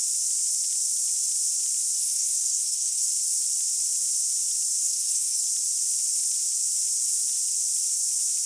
Te Mata, Waikato, New Zealand - Cicadas in the Coromandel Forest Park
Surrounded by cicadas between Te Mata and the Coromandel Forest Park.
Recorded in stereo with two LOM Usi Pro.